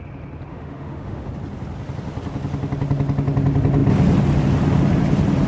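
Sea water rushing around a ship's bow as it moves under way, with a low steady drone under it. The sound slowly swells and grows fuller and louder about four seconds in.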